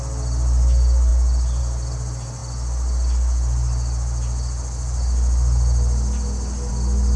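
Deep ambient drone that swells and fades in slow waves about every two seconds, over a steady, high, rapidly pulsing insect chirp.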